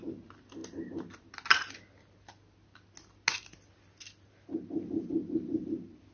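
Scissors snipping a gelatin sheet into small pieces: a handful of separate, sharp snips, the loudest about two seconds and three and a half seconds in.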